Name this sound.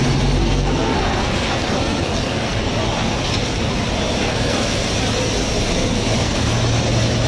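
rumble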